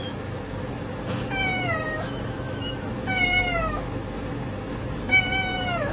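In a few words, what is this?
cat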